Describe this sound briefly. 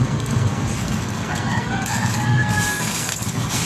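Scissors cutting and crinkling the plastic wrapping on a barbell.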